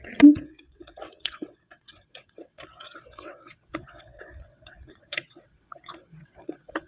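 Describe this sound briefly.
Close-miked chewing of bakso aci meatball soup with instant noodles.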